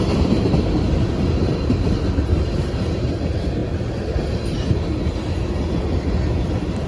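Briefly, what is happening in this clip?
Canadian National freight train going by.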